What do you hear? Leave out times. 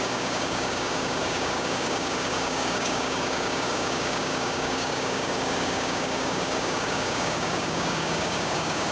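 Ship's engine-room machinery running steadily: a loud, even drone with several constant hum tones.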